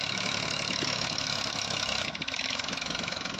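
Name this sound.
tractor engine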